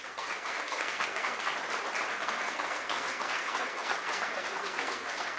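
An audience of about a hundred people applauding: dense, steady clapping that breaks out at once and holds.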